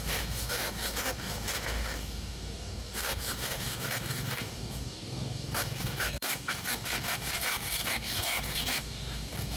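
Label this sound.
scraping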